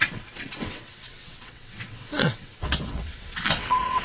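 Studio microphones not live: the presenters' voices come through only faintly off-mic, with a short "huh". Two sharp clicks come in the last second or so, with a low rumble under them.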